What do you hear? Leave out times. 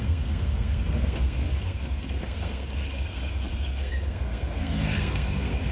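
Car engine and tyre noise while driving along, a steady low rumble.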